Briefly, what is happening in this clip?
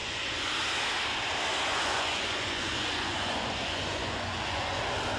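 F-16 fighter's jet engine with a steady high-pitched whine.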